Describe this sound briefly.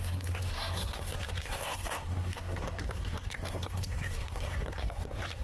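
Close-miked eating sounds: soft chewing, lip smacks and mouth clicks on a layered cream-and-sponge cake, with crackly scrapes from handling the plastic cup, over a steady low hum.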